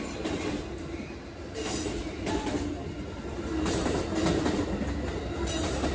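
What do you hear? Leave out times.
Amtrak passenger train headed by two GE Genesis diesel locomotives approaching and passing at speed.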